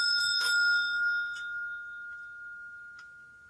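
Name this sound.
doorbell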